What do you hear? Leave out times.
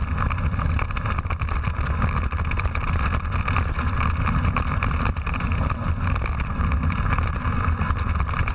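Mountain bike riding fast over dirt and rough road, heard from a handlebar-mounted camera: steady wind rumble on the microphone with a constant fine rattle and tyre noise from the bike on the rough ground.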